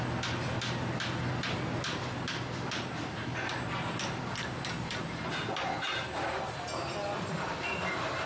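Sharp, regular knocks, about two and a half a second, over a steady low hum; the knocking becomes sparser and uneven about halfway through.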